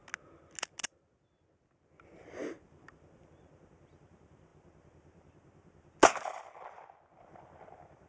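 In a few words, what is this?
pistol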